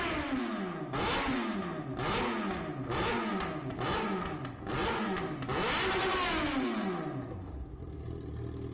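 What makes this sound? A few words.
motorcycle engine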